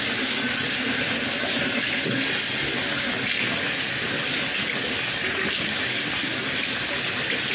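Bathroom sink tap running steadily as water is splashed onto the face to rinse off a face mask, with scattered splashes from the hands.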